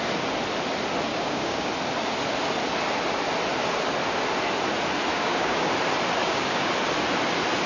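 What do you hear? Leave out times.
Ocean surf washing onto the shore, a steady rushing with no single wave crash standing out.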